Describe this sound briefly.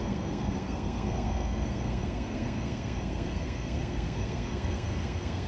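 KTX high-speed electric train pulling out of the platform and gathering speed.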